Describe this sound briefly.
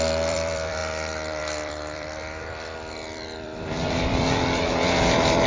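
Engine and propeller of a large-scale radio-controlled WW1 fighter model flying past: a drone that falls slightly in pitch and fades.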